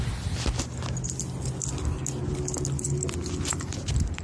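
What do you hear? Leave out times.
Handling noise as the phone is moved about.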